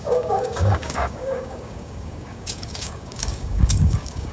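A German shepherd and a small white dog playing: a brief vocal sound from a dog in the first second, then scuffling with a few sharp clicks and dull low thumps.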